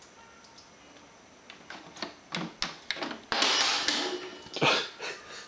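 Things in a kitchen sink being knocked about: a string of sharp clattering knocks starts about one and a half seconds in, with a louder, noisier burst of about a second near the middle.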